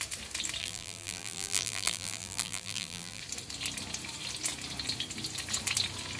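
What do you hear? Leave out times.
Corned beef meatballs sizzling and crackling in hot oil in a steel wok.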